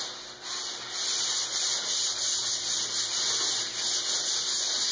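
Hand sanding of a bare plywood boat hull: sandpaper rasping over the wood in repeated back-and-forth strokes.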